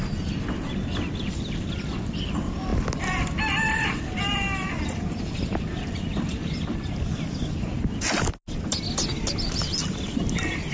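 A rooster calling, two calls close together about three to five seconds in and another near the end, over steady low outdoor background noise. A short loud burst about eight seconds in, cut off by a brief dropout.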